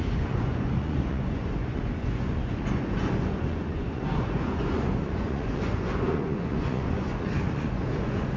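Double-stack intermodal freight train rolling past: a steady rumble of steel wheels on rail, with occasional clacks.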